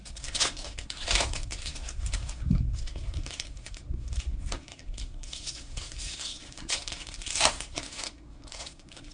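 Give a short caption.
Panini Contenders basketball card packs being ripped open by hand: irregular crinkling and tearing of the pack wrappers, with cards handled in between.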